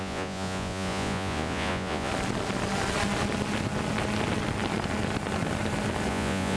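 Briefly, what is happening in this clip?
DJI Phantom 2 quadcopter's motors and propellers running, a steady buzzing hum heard close up from the drone's onboard GoPro, with wind rushing over the microphone. The quadcopter is descending under automatic landing.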